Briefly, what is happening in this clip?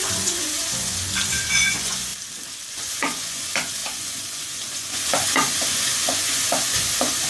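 Chopped onion and garlic sizzling in hot oil in a metal frying pan, stirred with a wooden spoon that clicks against the pan now and then.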